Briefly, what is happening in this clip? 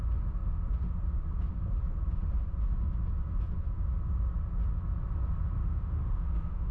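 2007 Thomas HDX school bus under way, its Mercedes-Benz diesel engine running with a steady low rumble and light rattles.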